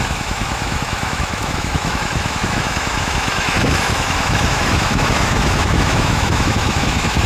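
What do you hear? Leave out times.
Royal Enfield Himalayan's single-cylinder engine idling with an even low beat.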